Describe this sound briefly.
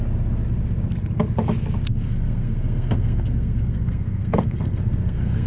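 Fishing boat's engine running with a steady low drone, and a few light clicks and knocks over it.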